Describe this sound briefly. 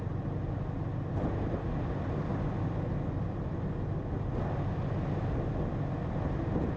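Dodge Ram 3500 pickup driving on a dirt road: a steady engine drone with tyre rumble, and wind buffeting the hood-mounted camera's microphone.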